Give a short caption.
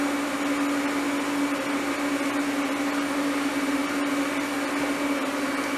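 Water chiller of an induction forge running: a steady machine hum with a rushing noise and one fixed tone, the cooling loop being run to test for water leaks.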